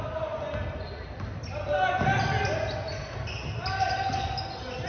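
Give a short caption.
Basketball dribbled and bouncing on a hardwood gym floor during play, under constant voices and shouts from spectators and players, in a reverberant gymnasium.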